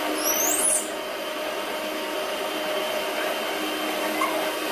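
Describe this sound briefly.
Small portable blender with its jar fitted to the base: a few clicks.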